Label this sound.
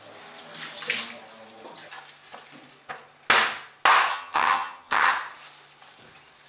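cleaver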